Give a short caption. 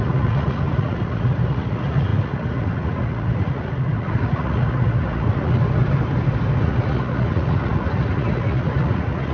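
Steady cabin noise of a car driving along a paved highway: a low drone of tyres on asphalt and engine that never breaks.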